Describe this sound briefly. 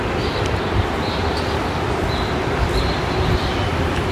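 Steady low rumble of city traffic, with scattered short high chirps over it.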